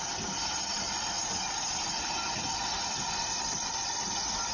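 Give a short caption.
GWR small prairie tank steam locomotive working slowly past with a train: slow, irregular exhaust beats over a steady hiss of steam.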